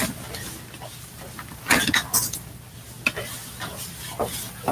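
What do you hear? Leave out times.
Irregular clicks, knocks and light clatter of objects being handled and set down, some ringing briefly, with short quiet gaps between them.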